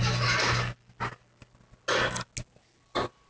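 A steady low hum cuts off suddenly just over half a second in. After that, a handheld phone rubs and bumps against bedding in a few short rustling scrapes, with near silence between them.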